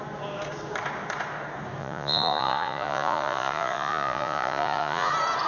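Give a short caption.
Basketball bouncing on a hardwood gym court during play, amid crowd and bench voices.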